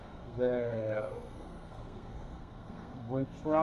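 A man's voice briefly, then steady low background hum and noise with a faint high whine falling slowly in pitch over about a second and a half; speech resumes near the end.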